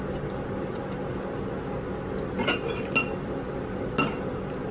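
Metal fork clinking against a plate while cutting food. There is a short cluster of light clinks a little past halfway, then two sharper ringing clinks about a second apart, over a faint steady room hum.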